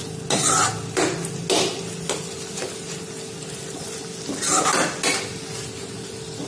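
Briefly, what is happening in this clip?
Steel spoon stirring cluster beans and potatoes in a kadai, with irregular clinks and scrapes against the pan over a steady low sizzle of the vegetables cooking in oil and masala.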